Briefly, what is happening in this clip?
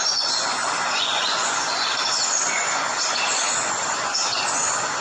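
Steady rush of a shallow river flowing over stones, with many short, high bird chirps scattered over it.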